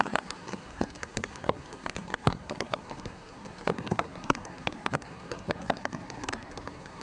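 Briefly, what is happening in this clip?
Raindrops striking a surface close to the microphone.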